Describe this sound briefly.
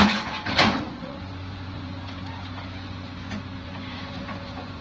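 Mini excavator's engine running steadily while its bucket rips a tree stump and roots out of the ground.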